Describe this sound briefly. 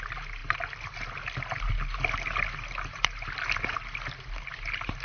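Water lapping and splashing against a kayak's hull, close to the bow.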